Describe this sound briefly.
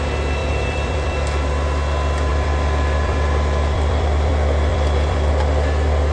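Kubota BX2380 compact tractor's diesel engine running with its front-mounted BX2822A snowblower.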